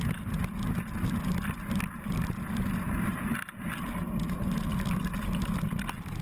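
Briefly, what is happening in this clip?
Mountain bike rolling fast over rocky, gravelly singletrack, heard through a camera mounted on the bike: a steady low rumble of wind buffeting the microphone, mixed with the rattle and scattered knocks of the tyre and frame over stones.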